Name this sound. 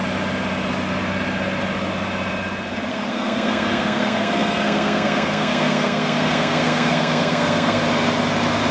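wheel loader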